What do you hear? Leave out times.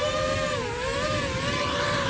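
FPV quadcopter's electric motors and propellers whining in flight.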